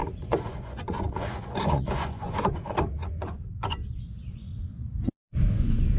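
A screwdriver prying the lid off a metal paint can: a run of sharp metal clicks and scrapes as the tip is worked around the rim and the lid pops loose. After a short break about five and a half seconds in, a steadier rustling noise.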